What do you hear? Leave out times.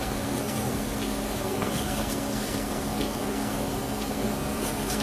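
Pencil strokes scratching on paper as a drawing is sketched: short, faint, repeated strokes. A steady low hum runs underneath.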